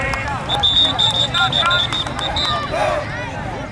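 Referee's pea whistle blown in one trilling blast of about two seconds, starting about a second in, signalling the play dead after a tackle. Overlapping voices of spectators and players run underneath.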